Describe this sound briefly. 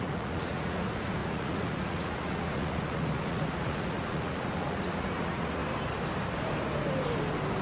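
Steady outdoor background hiss.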